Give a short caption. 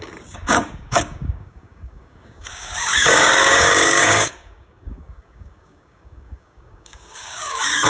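Sharp wooden knocks, about a dozen, as a wooden block is struck to drive tongue-and-groove floorboards tight.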